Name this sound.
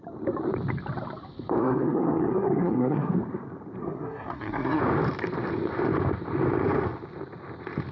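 water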